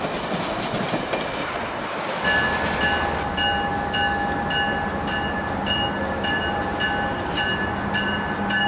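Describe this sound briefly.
Amtrak Amfleet passenger coaches roll past at speed, with a steady rumble of wheels on rail and clicking over the rail joints.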